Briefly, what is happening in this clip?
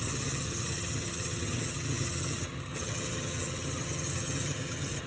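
Air-cooled diesel engine of a Massey Ferguson 1102 (Eicher 3105) working under load while pulling a manure spreader through deep mud, its pitch rising and falling as it is revved.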